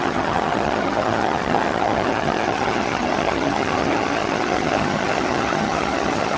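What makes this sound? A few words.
stream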